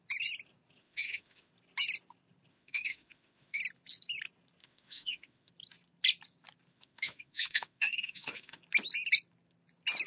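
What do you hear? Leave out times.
Parrotlet chicks begging while an adult feeds them: rapid high-pitched chirps and squeaks in quick runs, almost without pause.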